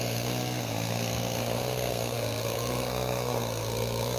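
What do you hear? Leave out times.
Two-stroke gasoline chainsaw running at high revs as it cuts through logs, its pitch holding steady with slight wavering under load.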